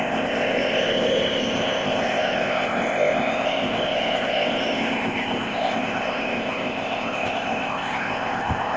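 Dense, steady noise of a large football stadium crowd, thousands of fans singing and shouting together, swelling slightly near the end as the ball is played into the box.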